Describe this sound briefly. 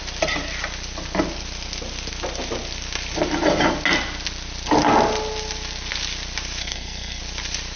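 A metal spoon stirring blue crab in a buttery pan sauce in a skillet, with irregular scrapes and clinks against the pan over a low, steady sizzle.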